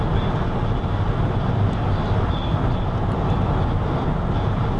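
Steady road and engine noise heard inside a car cabin cruising at freeway speed.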